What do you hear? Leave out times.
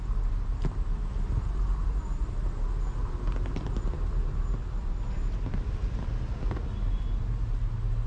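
Street traffic: a steady rumble of cars going by.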